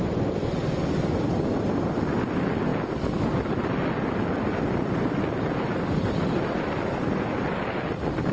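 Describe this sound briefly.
Go-kart engine running hard, heard from the driver's seat.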